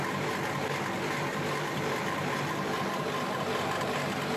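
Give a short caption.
Pillow-shaped core-filled snack cutting machine running on a production line.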